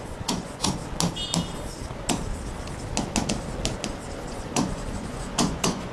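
A pen tapping and scraping on a writing board while words are handwritten: a string of sharp, irregular taps and clicks, a few each second.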